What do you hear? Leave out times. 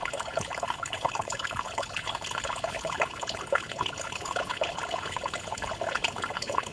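Small fountain pouring a thin stream of water into a shallow pool, splashing and trickling steadily without a break.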